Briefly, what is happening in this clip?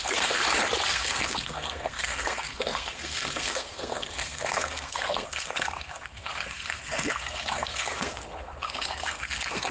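Shallow muddy pond water splashing and sloshing as a person wades through it and gropes with his hands for fish.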